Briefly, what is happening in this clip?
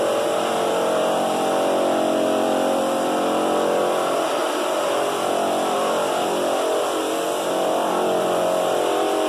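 Floor drum sander sanding a hardwood floor, its motor and drum giving a loud, steady drone whose pitch shifts slightly as the load changes, together with a Ridgid shop vacuum pulling the sanding dust through a hose into a cyclone separator.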